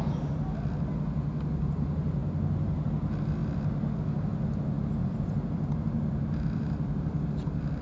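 Steady low mechanical rumble with a low hum.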